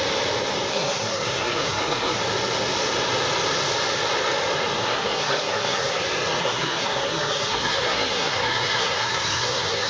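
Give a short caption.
Fighter jet hovering, its jet engine running at the high thrust needed to hold it up.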